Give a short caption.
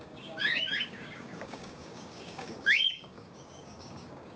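Pet budgerigars and cockatiels in an aviary.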